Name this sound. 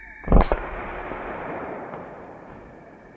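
gunshot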